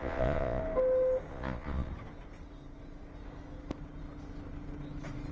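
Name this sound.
subway train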